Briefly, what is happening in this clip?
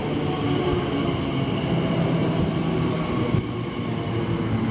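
A Class 345 Aventra electric multiple unit pulls into the platform. It runs at close range, its electric whine and hum falling slowly in pitch as it slows.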